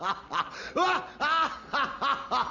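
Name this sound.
laughter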